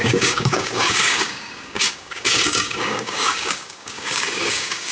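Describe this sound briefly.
Packaging being opened and handled by hand.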